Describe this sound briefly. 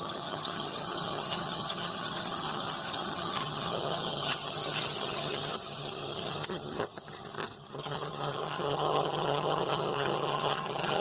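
Yardbird drum poultry plucker running: its motor spins the rubber-fingered plate while a hose sprays water into the drum, a steady rushing, whirring noise.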